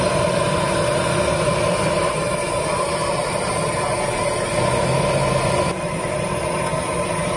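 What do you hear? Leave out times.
Noodles stir-frying in a large steel wok over a gas burner: a steady rushing and sizzling.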